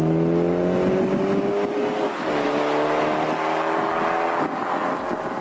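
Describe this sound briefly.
BMW G22 430i's turbocharged four-cylinder accelerating through an Fi valvetronic cat-back exhaust. The pitch climbs.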